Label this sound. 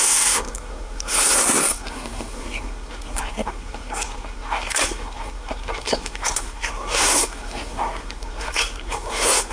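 slurping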